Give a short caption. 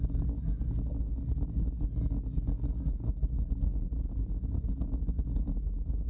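Wind rumbling on the microphone of a bike-mounted camera as a road bike rolls along, with faint voices underneath.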